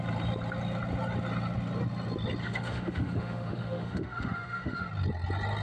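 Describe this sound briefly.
Komatsu crawler bulldozer's diesel engine running steadily under load while it pushes soil, with frequent knocking and clatter from the machine.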